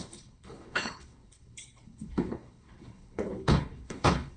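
Kitchen cupboard being searched: a run of irregular knocks and clunks of cupboard doors and jars being moved, the loudest two in the second half.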